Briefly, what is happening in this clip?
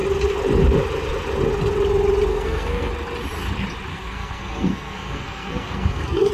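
John Deere 5405 tractor's three-cylinder diesel engine running under load while pulling a single-tyne subsoiler through hard ground.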